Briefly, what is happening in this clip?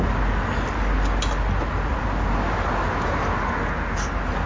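Steady outdoor noise with a low rumble, broken by a few short sharp metal clicks and taps as a too-small wrench works at and slips on a car's oil drain plug.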